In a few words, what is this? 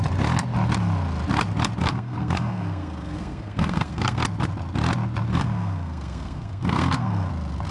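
car engine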